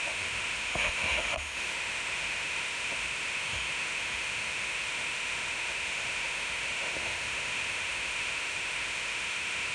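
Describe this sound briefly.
Steady hiss with scattered light clicks and taps.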